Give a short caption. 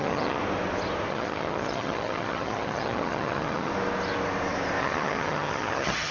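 Class 52 steam locomotive 52 3879 standing in steam.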